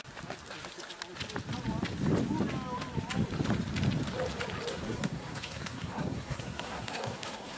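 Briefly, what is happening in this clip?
Running footsteps of runners and their dogs on a gravel track, a patter of short sharp steps over a low outdoor rumble, with indistinct voices.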